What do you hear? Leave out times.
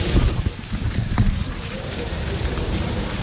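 Water spraying from an outdoor beach rinse-off shower and splattering on the ground, a steady hiss.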